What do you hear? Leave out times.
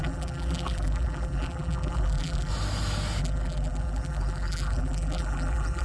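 JCB 3DX backhoe loader's diesel engine running steadily under hydraulic load while the backhoe digs and swings.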